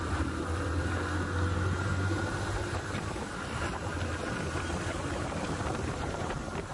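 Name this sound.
motorcycle engine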